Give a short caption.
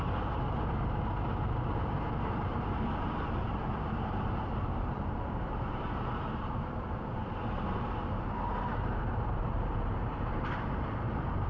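Engine and road noise of a vehicle driving slowly through town, heard from on board: a steady low rumble.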